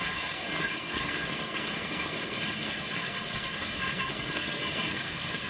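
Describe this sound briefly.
DUSS DIA 200 HWS handheld diamond core drill dry-drilling into a concrete wall with soft impact and dust extraction.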